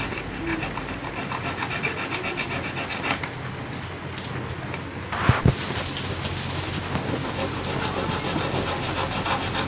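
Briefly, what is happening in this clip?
Metal file rasping back and forth along the steel blade of a multitool knife in repeated strokes, sharpening a blunt edge.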